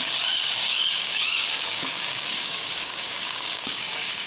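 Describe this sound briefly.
Chicken pieces sizzling steadily as they fry in hot oil in a kadhai.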